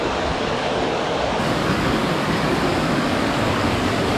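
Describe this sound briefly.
Spring-fed creek waterfall pouring and splashing over rocks close to the microphone: a steady, unbroken rush of falling water.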